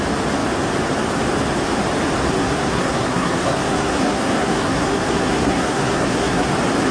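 Heavy tropical downpour drumming on a corrugated sheet-metal roof and pouring off its edge: a loud, steady, dense rush. It breaks off for an instant near the end.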